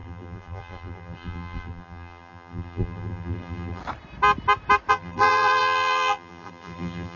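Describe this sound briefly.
Car horns honking from a line of arriving cars, the celebratory honking of a wedding convoy.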